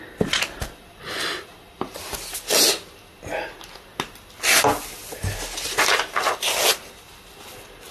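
Paper and glue-stick handling on a wooden table: short scratchy rubs and rustles as a glue stick is worked over a sheet of origami paper and the sheet is lifted to be folded. There are a dozen or so brief bursts, the sharpest about three and five seconds in and a quick run of them near the end.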